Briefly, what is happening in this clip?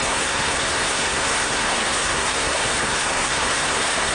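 Loud, steady hiss-like noise with a rough, crackling grain and a few faint steady tones within it: the masking noise layer of a subliminal affirmation track, unchanging throughout.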